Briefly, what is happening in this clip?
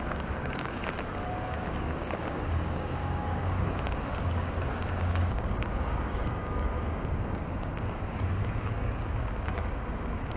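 Steady street noise of city traffic on wet roads, a continuous hiss with a low rumble of engines.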